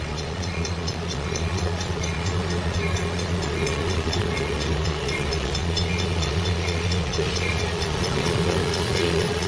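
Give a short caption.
Amtrak Pacific Surfliner passenger train pulling out of the station.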